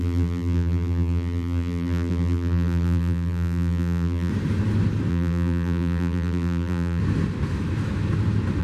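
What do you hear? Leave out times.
Union Pacific freight train passing close by.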